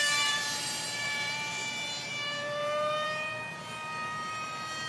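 Battery-electric RC model airplane's motor and propeller whining in flight, a steady pitched whine that swells and eases a little in level and pitch as the plane flies around.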